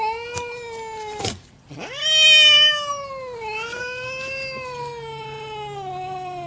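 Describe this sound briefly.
Angry domestic cat yowling: two long drawn-out warning yowls.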